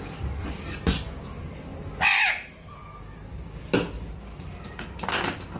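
Alexandrine parakeet giving one loud, harsh squawk a little over two seconds in, with a few sharp knocks around it as the plastic bottle is pushed about on the wooden surface.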